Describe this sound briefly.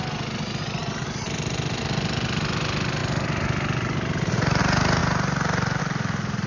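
Small engine of a stripped-down Murray riding mower converted into a race mower, running steadily as the mower is test-run.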